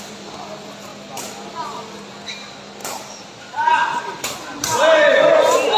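A sepak takraw ball kicked back and forth in a rally: several sharp kicks about a second apart. Loud shouting voices come in about four seconds in and run to the end.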